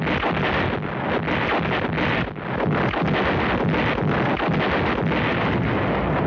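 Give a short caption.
A night battle barrage of explosions and artillery fire.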